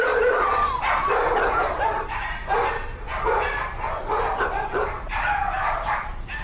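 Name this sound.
dog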